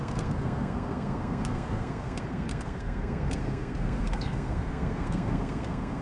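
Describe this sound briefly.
A car in motion heard from inside the cabin: a steady low rumble of road and engine noise, with a few faint clicks.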